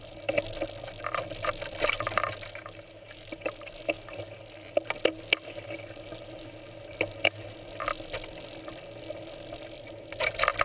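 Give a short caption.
Bicycle rolling over rough, cracked, wet pavement, heard through a bike-mounted camera: a steady tyre hum with frequent sharp rattles and knocks as the bike jolts over bumps and debris.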